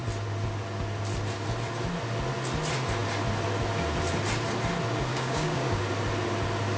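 Kitchen extractor hood fan running with a steady hum, over short runs of quick knife taps chopping parsley on a wooden cutting board.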